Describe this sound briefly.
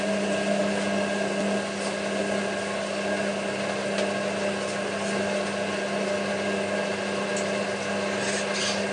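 Hotpoint 9530 washing machine in its distribution-and-drain stage.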